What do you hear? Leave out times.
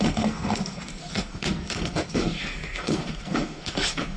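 Utility knife slitting and scraping packing tape on a cardboard box, making an uneven string of sharp scrapes and clicks as the tape and cardboard are cut and pulled.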